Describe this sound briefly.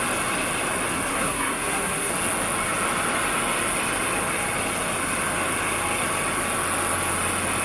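Steady low drone of ship diesel engines from a container ship and the tugboat pushing against its hull.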